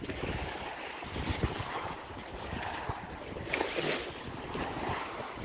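Wind buffeting the microphone with irregular low thumps, over a steady rushing noise.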